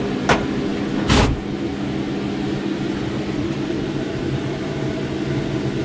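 A steady mechanical hum from a running appliance or fan, with a small knock about half a second in and a loud, sharp knock just over a second in.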